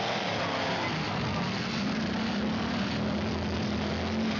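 Several demolition derby cars' engines revving hard together in a continuous loud din, the revs rising and falling as they push against each other and spin their wheels in the mud.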